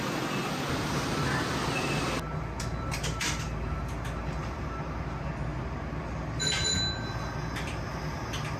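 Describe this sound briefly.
Plarail toy trains running on plastic track, a steady whirring with scattered sharp clicks.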